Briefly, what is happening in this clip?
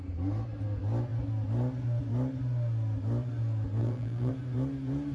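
2020 BMW 430i's turbocharged four-cylinder engine being revved repeatedly, the note climbing, holding high and dropping back several times.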